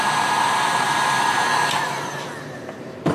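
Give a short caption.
Electric heat gun blowing steadily while shrinking heat-shrink tubing over a soldered wire joint.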